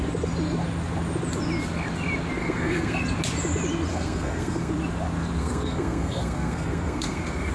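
Feral pigeons cooing in short low calls, with small birds chirping now and then. A steady low hum runs underneath, and a few sharp clicks come through.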